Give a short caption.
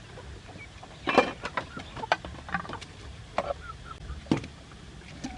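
Domestic chickens clucking amid scattered sharp knocks and snaps.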